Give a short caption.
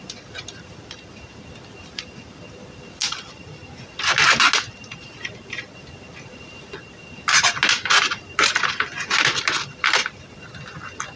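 Handling noise on a workbench: the car stereo's metal chassis and its loose wires being moved and sorted.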